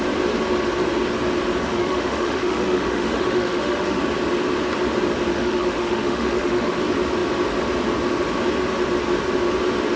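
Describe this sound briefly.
Steady drone of running machinery with a constant hum, unchanging throughout.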